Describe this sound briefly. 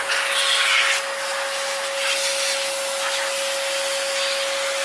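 Canister vacuum cleaner running in reverse as a blower, its hose moved to the exhaust outlet, blasting air through a desktop computer case: a steady motor whine under a loud rush of air that changes in tone as the nozzle moves over the parts.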